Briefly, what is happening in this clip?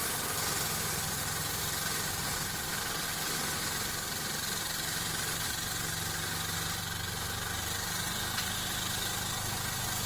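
The 40 hp Lombardini diesel engine of a Ferrari 95RS compact tractor running steadily, with small shifts in engine speed.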